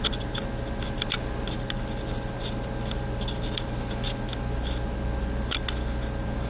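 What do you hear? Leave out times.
Scattered sharp clicks and taps over a steady background hum.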